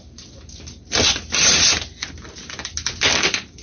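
A plastic food pouch being torn open, in two tearing bursts: a longer one about a second in and a shorter one about three seconds in, with crinkling of the plastic.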